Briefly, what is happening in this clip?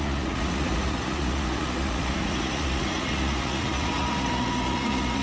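ICE 3 (DB Class 403) electric train standing at a platform in a large echoing station hall, with a steady low hum.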